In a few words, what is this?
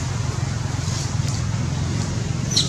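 animal squeak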